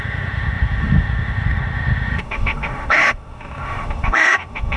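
A small boat's outboard motor running steadily at a distance. About two and a half seconds in, the sound cuts to two loud, short quacks about a second apart, blown on a duck call.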